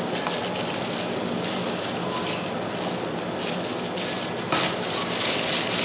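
Pot of pork and butternut squash soup at a rolling boil, bubbling steadily as a ladle skims it. Near the end, about four and a half seconds in, the ladle knocks once against the pot.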